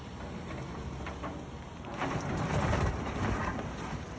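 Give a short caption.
Cat 349E-based long-reach excavator running steadily while it works its boom and bucket in gravel.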